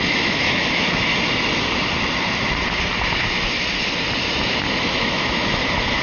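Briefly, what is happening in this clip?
Steady wash of surf breaking on a beach.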